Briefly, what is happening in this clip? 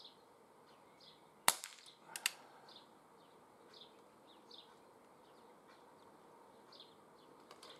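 An ASG Schofield 6" CO2 air revolver firing pellets.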